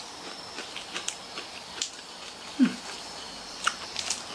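Crunching and chewing of a crispy nut-and-caramel snack, close to the microphone: irregular crisp crackles and clicks, with a short low falling sound about two and a half seconds in.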